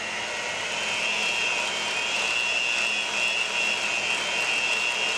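Electric hand mixer running steadily with a high motor whine, its beaters churning softened cream cheese to smooth out the lumps.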